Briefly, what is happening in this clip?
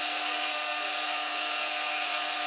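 Milling machine running steadily, its spindle whining at several constant pitches while a dovetail cutter feeds along a small casting.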